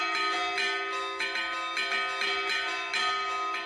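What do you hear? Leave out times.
Church bells rung in a fast repique: the clappers are pulled on ropes to strike a small and a larger bell in quick succession.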